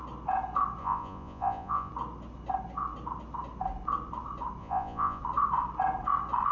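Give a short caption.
Slotted wooden blocks struck with yarn mallets in a fast, even rhythm of short knocks on a few different pitches.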